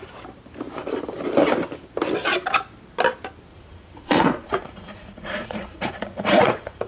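Cardboard packaging rustling and plastic parts clattering as a box is opened and a plastic mounting stand is taken out, with one sharp knock a little before halfway through.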